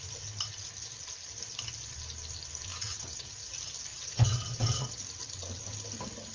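Chopped onion and smashed garlic sizzling in oil in a stainless steel pot, a steady hiss. A wooden spoon stirs the pan, with a brief clatter about four seconds in.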